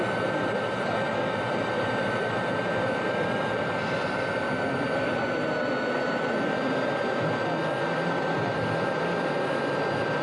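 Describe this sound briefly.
1/16-scale RC Iveco vacuum road sweeper running its suction unit: a steady high whine over an even rushing blower noise.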